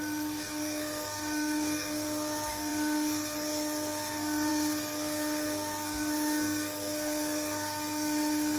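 CNC milling machine's end mill cutting a metal part: a steady pitched cutting tone that swells and fades every second or two as the tool works along its path, over a steady hiss.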